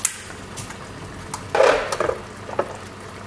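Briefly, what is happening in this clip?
Butter sauce simmering softly in a pan on a gas burner, with scattered light clicks and taps of a measuring spoon against the pan as spices are added.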